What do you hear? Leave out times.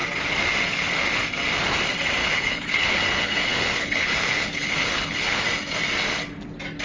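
Steady, loud running noise of engine-room machinery, with a high whine and a lower hum held throughout.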